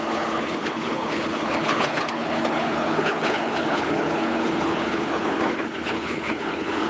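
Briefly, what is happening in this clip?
Diesel engine of a Cat 308 compact excavator running steadily while it works in mud.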